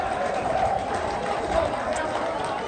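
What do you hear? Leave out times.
Steady chatter of many overlapping voices from a crowd in a school gymnasium.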